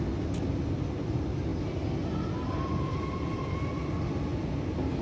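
Inclined moving walkway running, giving a steady mechanical rumble as its pallets travel.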